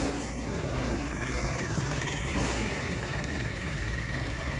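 Excavator's diesel engine running steadily while it works.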